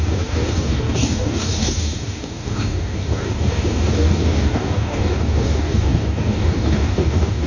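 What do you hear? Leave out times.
Loaded coal train of open-top steel coal gondolas rolling past at speed: a steady rumble of wheels on rail with clacking, and brief high wheel squeals now and then.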